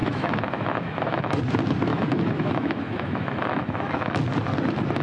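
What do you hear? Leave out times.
Aerial fireworks going off in quick succession: a continuous rumble of booms overlaid with many sharp crackling bangs.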